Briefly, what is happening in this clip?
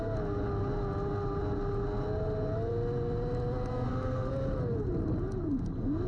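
On-board sound of a non-wing dirt sprint car's engine at racing speed.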